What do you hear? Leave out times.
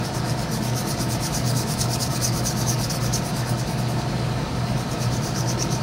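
Blue wax crayon shading rapidly back and forth on paper.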